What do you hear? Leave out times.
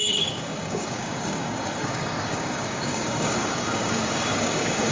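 Outdoor roadside traffic noise.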